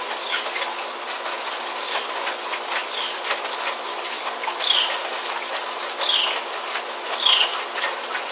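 Soft rain pattering with scattered individual drops, and short high chirps, each falling slightly in pitch, repeated every second or so.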